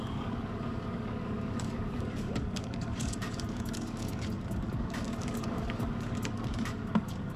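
Outboard motor running steadily, with a scatter of light sharp ticks over it from about one and a half seconds in.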